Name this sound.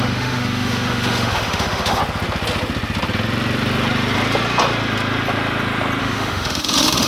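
small engine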